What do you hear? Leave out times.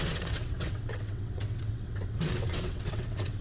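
Kubota KX040-4 mini excavator's diesel engine running steadily as it works a big rock and brush.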